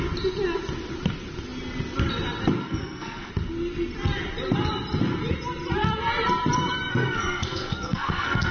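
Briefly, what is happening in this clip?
A basketball bouncing repeatedly on a wooden sports-hall court during live play, echoing in the large hall, mixed with players' indistinct shouts.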